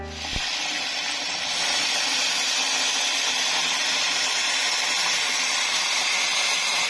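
Tap water running into a small plastic scoop held under the faucet in a sink, a steady splashing flow that grows louder about one and a half seconds in. The tap is shut off about six and a half seconds in, leaving a faint dribble that fades away.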